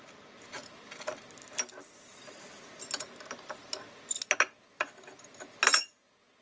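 Irregular metal clicks, clinks and scrapes as steel tweezers and tongs work a freshly cast sterling silver ingot out of a steel ingot mould. The loudest knocks come about four and a half and five and a half seconds in.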